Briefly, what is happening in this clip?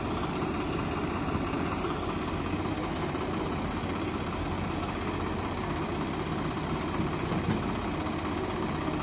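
Swaraj 744 FE tractor's three-cylinder diesel idling steadily close by, with the engine of an Escorts backhoe loader running as it digs and loads soil into the tractor's trailer.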